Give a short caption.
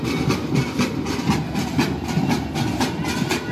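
Marching band's snare drums and bass drums beating a fast, steady rhythm, with a few brief high tones over it.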